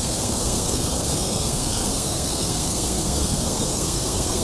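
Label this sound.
noise track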